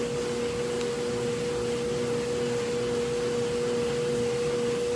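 Steady background hum of a household cleaning appliance running, with one constant mid-pitched tone and fainter lower tones beneath it.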